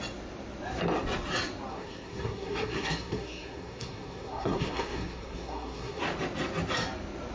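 Light knocks and rubbing sounds, about half a dozen short, scattered ones, as things are handled close to the microphone.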